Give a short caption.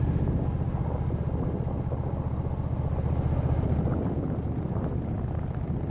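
Yamaha Virago XV1100's V-twin engine running on the move.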